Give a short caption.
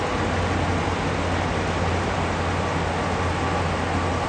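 2014 RAM 1500 pickup engine idling steadily.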